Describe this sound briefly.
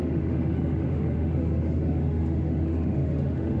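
Steady low engine drone with an unchanging hum.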